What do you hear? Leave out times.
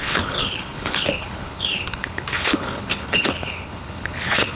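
Pokémon trading cards being shuffled by hand one at a time, each card slid from the back of the stack to the front.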